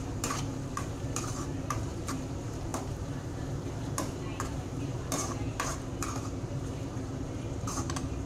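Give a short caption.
Metal spatula stirring chopped onions in a metal kadai.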